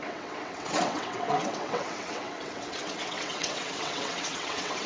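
Water from a Miele WT945 washer-dryer's drain hose gushing into a plastic bucket, starting about half a second in and slowly growing louder. The machine's drain pump is emptying old water that has stood in it a long time.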